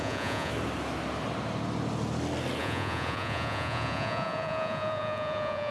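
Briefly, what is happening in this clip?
Fire engine siren sounding as the truck approaches and passes, over the truck's engine rumble.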